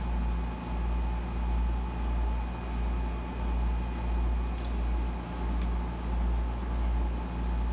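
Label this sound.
air conditioner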